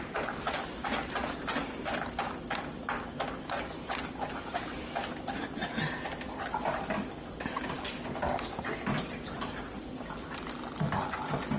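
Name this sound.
dog lapping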